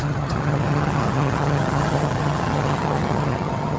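Steady low outdoor background rumble, with two faint ticks in the first half second.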